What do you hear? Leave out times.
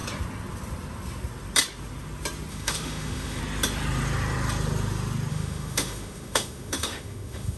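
Metal spatula scraping and knocking against a steel wok as rice is stir-fried, with many sharp clicks over a steady frying sizzle.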